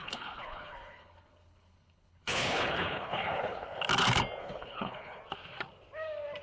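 A 12-gauge shotgun fired about two seconds in, a sudden very loud blast, with a second loud blast about a second and a half later. Beagles bay on a rabbit's trail near the start and again near the end.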